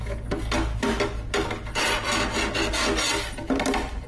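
Parts of a car soundbar kit being handled: irregular rubbing and scraping strokes with a few sharp knocks, over a faint steady low hum.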